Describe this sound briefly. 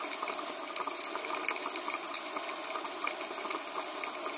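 Underwater ambience: a steady watery hiss flecked with many small scattered clicks and crackles.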